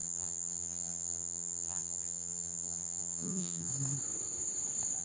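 Crickets trilling in a steady, high-pitched chorus, with a short, low vocal murmur about three seconds in.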